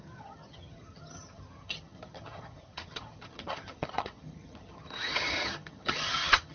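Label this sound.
drill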